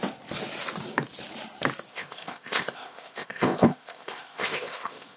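Hands mixing flour into wet yeast dough in a plastic bowl: irregular soft slaps and squishes, several a second.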